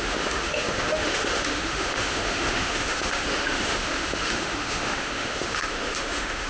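Steady rush of flowing stream water, with a few faint taps of footsteps.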